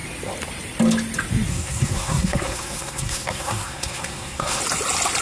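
Shallow water trickling and lightly splashing around people wading, with one sharp thump about half a second in; the trickling grows louder near the end.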